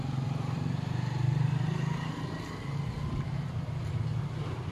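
Nissan Navara D40 pickup's engine idling: a steady low drone, a little louder about one and a half seconds in.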